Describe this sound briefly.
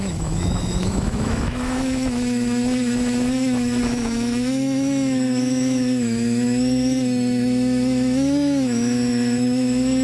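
Electric motors and propellers of a small radio-controlled aircraft running at a steady whining pitch, heard close from its onboard camera.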